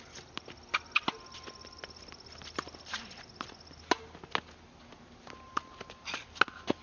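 Tennis rally on an outdoor hard court: sharp pops of racket strings hitting the ball and the ball bouncing, with a quick cluster of hits and bounces near the end. Footsteps and shoes scuffing on the court come between the strikes.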